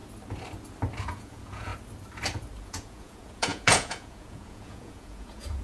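Hand-held can opener working round a metal tin of coconut milk: scattered small metal clicks and scrapes, with one sharp, loudest click about three and a half seconds in.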